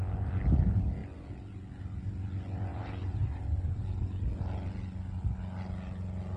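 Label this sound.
propeller plane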